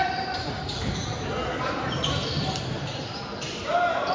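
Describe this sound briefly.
Basketball dribbling on a hardwood gym floor, with sneakers squeaking and players and spectators calling out in the echoing gym.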